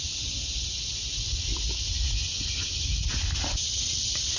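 Steady, high insect chorus over a low rumble that grows stronger about three seconds in.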